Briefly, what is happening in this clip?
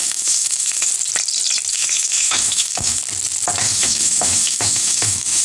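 Chopped garlic dropped into hot cooking oil in a wok, sizzling at once and frying steadily.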